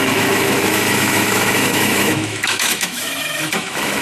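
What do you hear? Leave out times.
Industrial programmable pattern sewing machine running, its needle stitching steadily over a constant motor hum.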